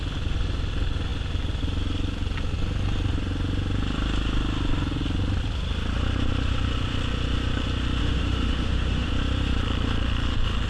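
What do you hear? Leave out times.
Tao Tao TBR7 dirt bike's single-cylinder engine running steadily at low trail speed, with clatter from the bike over rough ground.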